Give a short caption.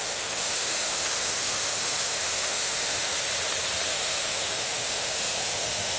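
Fountain jets spraying and splashing into a pool: a steady rush of falling water.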